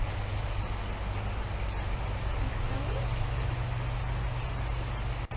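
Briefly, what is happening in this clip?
Steady outdoor ambience through a live-cam microphone: an even hiss with a low hum underneath and a few faint chirps.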